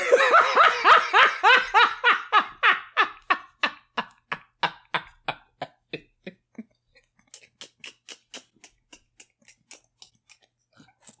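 A man laughing hard in a long run of rhythmic "ha" bursts, about three or four a second, loudest at the start and trailing off after about seven seconds into faint, breathy bursts.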